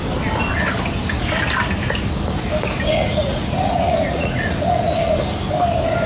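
Birds chirping and calling, with a run of about four short, level, low hooting notes in the second half. A few faint clicks in the first half come from the metal spatula on the clay pan as the roti is pressed.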